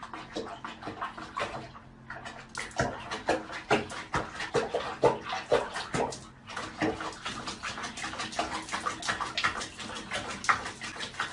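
Soapy water splashing and sloshing in a sink as a cat is bathed, in many irregular small splashes. A chiming mallet-percussion tune starts just before the end.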